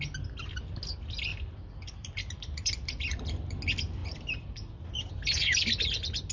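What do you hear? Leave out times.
A colony of lovebirds chattering: many short, sharp, high-pitched chirps and shrieks overlapping in irregular bursts.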